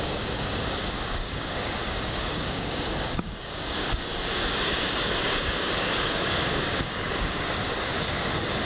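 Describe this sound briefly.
Sea waves breaking and surging steadily against a rocky shore, with wind buffeting the microphone.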